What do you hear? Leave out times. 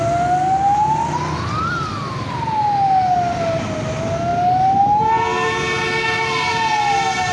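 Fire engine siren wailing.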